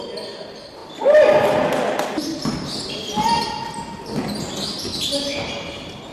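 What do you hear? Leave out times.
Live court sound of an indoor basketball game: the ball bouncing on the hardwood floor amid players' shouts and calls, echoing in a large gym.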